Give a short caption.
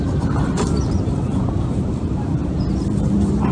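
Steady low rumble of distant engines.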